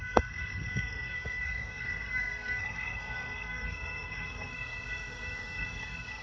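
Railroad crossing warning bell ringing steadily as a train approaches, over a low rumble, with one sharp click under half a second in.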